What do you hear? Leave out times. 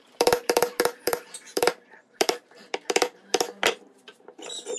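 Hand-tool work on a wooden column blank: clusters of sharp wooden knocks and taps.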